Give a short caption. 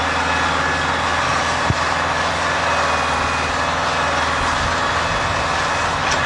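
Diesel engine of a crawler-mounted grab loader running steadily as it loads peat sods onto field-railway wagons.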